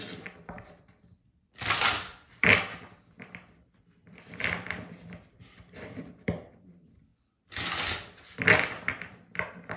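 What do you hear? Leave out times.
Tarot deck being shuffled by hand: bursts of card slaps and riffles.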